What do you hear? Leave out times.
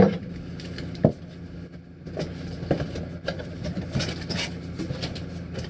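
A cardboard shipping box being opened by hand: its flaps scrape and knock with a string of sharp clicks and thumps.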